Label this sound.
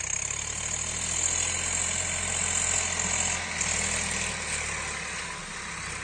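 tractor engine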